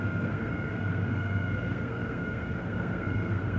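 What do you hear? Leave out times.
A steady, unbroken drone: a constant high-pitched whine over a low rumble.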